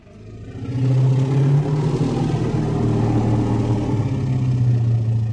Sound effects > Animals
Cave Monster Deep Growl
Processed growls were made from an elephant growl.
Creature, Snarl, Fantasy, Monster, Animal, Cave, Scary, Deep, Roar, Growl